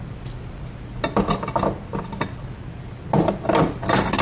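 Light clicks and clinks of small hard objects being handled: a few scattered taps, then a busier run of clinking near the end.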